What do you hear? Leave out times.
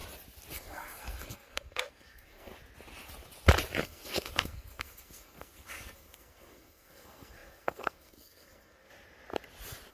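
Footsteps and scattered knocks and crackles outdoors.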